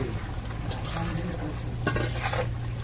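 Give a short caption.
A spoon stirring and scraping food in a metal cooking pot.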